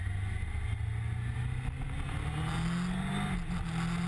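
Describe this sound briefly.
Kawasaki Ninja motorcycle engine accelerating through the gears.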